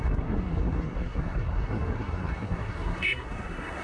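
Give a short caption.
Steady low rumble of road and wind noise from a moving car in traffic.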